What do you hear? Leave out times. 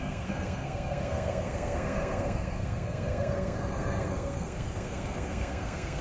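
Sea surf washing onto a sandy beach, with wind buffeting the microphone.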